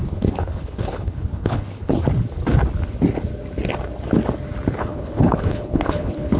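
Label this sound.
footsteps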